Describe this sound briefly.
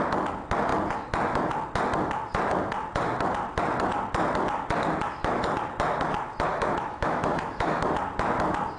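Ping pong ball rally.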